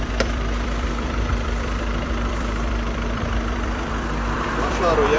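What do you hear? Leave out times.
Volkswagen Passat estate's engine idling steadily.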